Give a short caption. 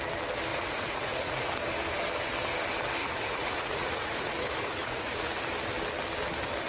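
McDonnell Douglas MD-82's Pratt & Whitney JT8D turbofans on final approach.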